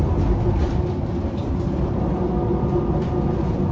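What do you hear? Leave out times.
Cabin noise of an electric city bus on the move: low road and tyre rumble with a steady hum and a few light knocks and rattles from the fittings.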